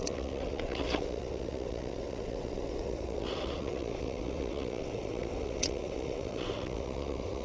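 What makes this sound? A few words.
river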